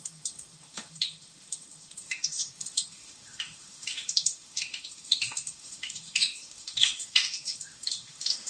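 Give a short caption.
Hot oil in a wide frying pan crackling and spitting in irregular sharp pops as raw bomboloni dough balls are dropped in to deep-fry.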